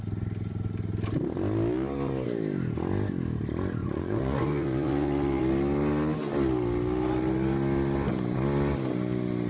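Dirt bike engine accelerating and easing off over and over while riding a rough trail, its pitch climbing and dropping several times, with some rattling from the bike.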